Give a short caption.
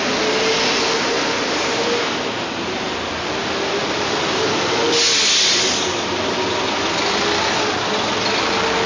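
New Flyer D60HF diesel-electric hybrid articulated bus pulling away from the curb, its drive running with a whine that rises and falls in pitch over steady street noise.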